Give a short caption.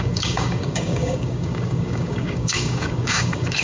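Boiled crawfish being eaten close to the microphone: shells cracking and peeling by hand, with wet sucking and lip-smacking as the meat and juices are drawn from the shell and fingers. It comes as scattered short, sharp clicks over a low steady hum.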